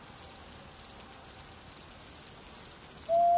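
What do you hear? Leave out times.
Wolves howling.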